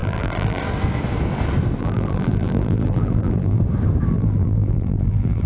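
Motorcycle riding through a gentle curve, its engine running steadily under heavy wind rumble on a helmet-mounted microphone.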